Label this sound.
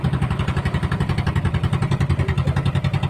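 boat engine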